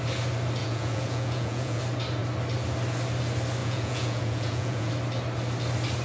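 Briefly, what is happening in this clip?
A steady low machine hum, like a fan or air-conditioning unit running, with faint brushing strokes of a hand scrubbing a vinyl floor now and then.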